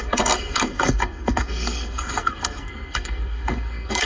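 Irregular metallic clicks and taps of a 10 mm open-end wrench being fitted to and worked on the handbrake cable's adjusting nut at the base of the lever, the sharpest clicks near the end, over a steady low hum.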